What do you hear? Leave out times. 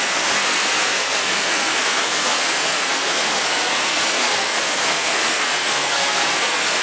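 Steady, loud rush of Hogenakkal Falls, a large waterfall on the Kaveri River, its water pouring over and crashing onto rock.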